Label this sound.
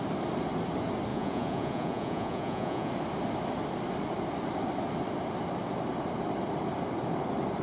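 surf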